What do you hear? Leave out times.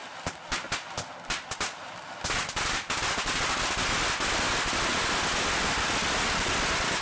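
Fountain firework (Lesli/Röder Drachenfeuer Gold, a large 200 g ground fountain) hissing softly as it throws its gold spray.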